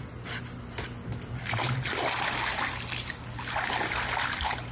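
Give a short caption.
A husky pawing and stamping in a plastic kiddie pool, the water sloshing and splashing in several bouts.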